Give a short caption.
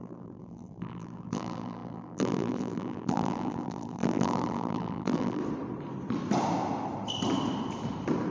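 Two tennis balls hit with a racket against a wall and bouncing on a concrete floor.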